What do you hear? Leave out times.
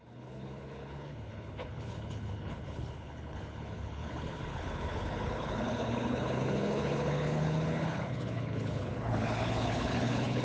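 Large diesel engines of harvest machinery running under load, their pitch stepping up and down as they rev.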